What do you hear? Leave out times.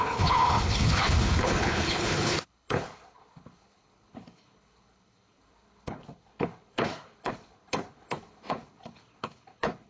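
Cleaver strokes working a snakehead fish on a wooden chopping board.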